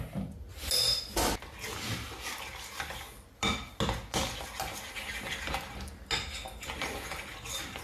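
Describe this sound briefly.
Metal fork stirring melted chocolate and egg yolks in a ceramic bowl.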